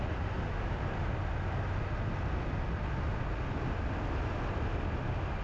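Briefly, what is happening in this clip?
Steady low rumble of a moving vehicle, loud and unchanging.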